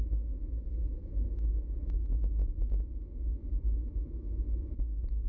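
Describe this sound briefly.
Wind buffeting a GoPro Hero4 Session's microphone while riding a bicycle, a steady loud rumble, with scattered light clicks and rattles through it.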